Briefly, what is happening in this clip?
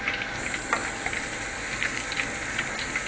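Masala-coated fish pieces deep-frying in hot oil in a pan.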